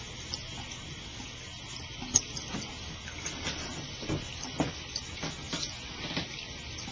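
Cat lapping water from a trickling bathroom sink faucet: a faint steady hiss of running water with small irregular wet clicks of the tongue, more frequent in the second half, and one sharper click a little over two seconds in.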